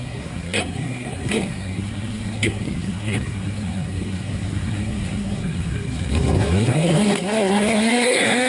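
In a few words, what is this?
car engine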